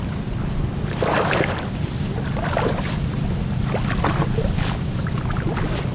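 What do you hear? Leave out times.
Irregular swishing and rustling of ripe rice stalks being cut by hand with sickles and gathered, with water and mud sloshing in the flooded paddy.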